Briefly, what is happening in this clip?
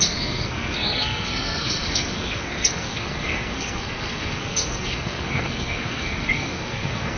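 Forest ambience.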